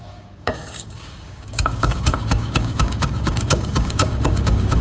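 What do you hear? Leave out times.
A cleaver chopping fast on a thick round wooden chopping block.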